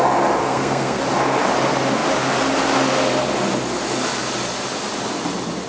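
CrossCountry Class 170 Turbostar diesel multiple unit running, a steady engine drone with a thin high whine above it.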